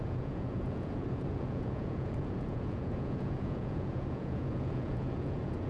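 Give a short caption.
Car driving at motorway speed, heard from inside the cabin: a steady low engine drone under constant road and tyre noise.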